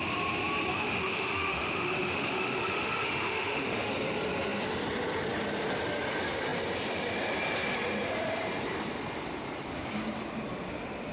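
JR West 323 series electric train pulling away from the platform, its motor whine rising steadily in pitch as it accelerates, over the noise of wheels on rail.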